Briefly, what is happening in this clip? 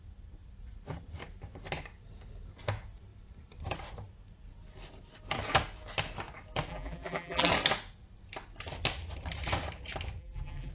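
Irregular clicks, taps and knocks of small parts being handled: plastic of a clear container, small circuit boards and wire connectors knocking against it as they are fitted inside, some sharp and louder than others.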